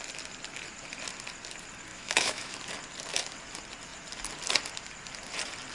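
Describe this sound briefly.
Crinkling and rustling of a thin translucent plastic protective sleeve being handled and pulled off a drone.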